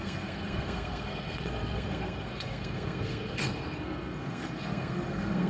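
Sesame roasting machine running with a steady hum, a few light clicks, and one sharp metallic clack about three and a half seconds in as its side door is opened onto the lit gas burners.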